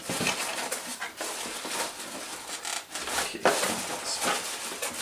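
Plastic wrapping and a cardboard box rustling and crinkling as hands dig in and work the packed item loose, with one sharper knock a little under three and a half seconds in.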